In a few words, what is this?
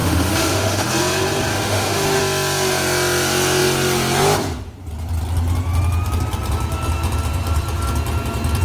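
drag car engine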